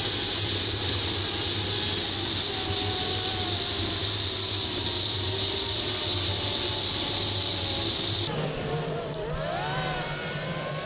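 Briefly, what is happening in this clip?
1996 Yamaha Phazer snowmobile's two-stroke twin engine running at trail speed, its pitch wavering with the throttle over a steady high hiss.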